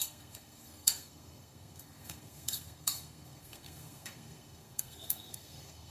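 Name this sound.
spoon and bowl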